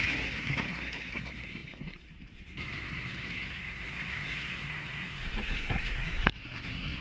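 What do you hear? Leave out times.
Small Suzuki four-stroke outboard motor running steadily, driving an inflatable dinghy.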